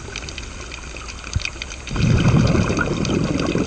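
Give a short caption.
A scuba diver breathing through a regulator underwater.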